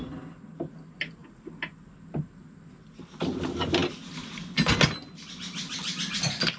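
Steel tools clinking and clattering as a jaw puller is handled and fitted onto a bearing separator: scattered light clicks at first, then busier metal clatter with a few sharp knocks about five seconds in.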